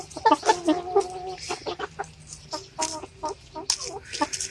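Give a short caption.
Hens clucking while they peck at a head of cabbage held out to them, with many quick sharp pecks on the leaves.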